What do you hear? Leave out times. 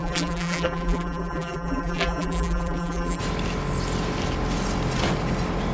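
Hand sickle scraping and chopping weeds out of bark mulch: irregular clicks and scrapes over a steady low hum.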